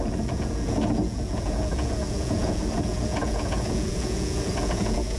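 Linde H20 EVO forklift's engine running steadily while the truck plows snow, with scattered short knocks and rattles over it.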